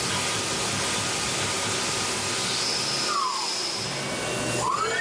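Tormach 1100 CNC mill peck-drilling with a 1/8-inch twist drill: a steady hiss of the running machine, with a falling whine and then, about a second and a half later, a rising whine as the drill pulls out of the hole and goes back in.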